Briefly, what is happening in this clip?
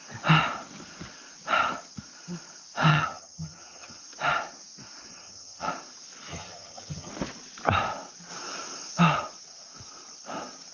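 A person breathing hard and panting.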